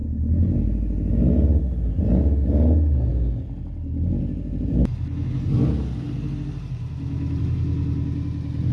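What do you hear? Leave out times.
Subaru WRX STI's turbocharged flat-four engine revving and running as the car is driven, with the pitch rising and falling.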